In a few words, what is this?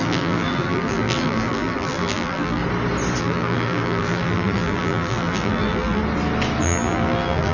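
vehicle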